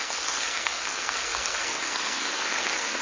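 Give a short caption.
Whole quail deep-frying in a wok of hot oil.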